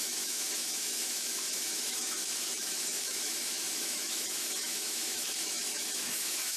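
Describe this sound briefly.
Ground-beef hamburger patties sizzling in a hot grill pan.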